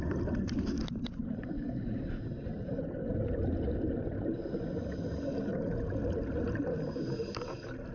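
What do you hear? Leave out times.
Underwater sound of a scuba diver's breathing regulator.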